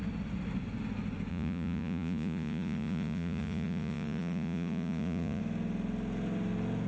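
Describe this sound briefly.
Turbocharged Harley-Davidson VRSCSE2 Screamin' Eagle V-Rod's liquid-cooled V-twin running under load on a chassis dyno.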